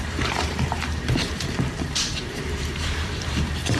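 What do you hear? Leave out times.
A plastic spatula stirs and folds thick batter in a plastic mixing bowl, giving soft irregular clicks and knocks of the spatula against the bowl. A low steady hum runs underneath.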